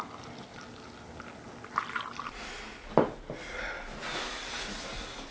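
Coffee poured from a carafe into a ceramic mug, a faint trickle, with a single sharp knock about three seconds in.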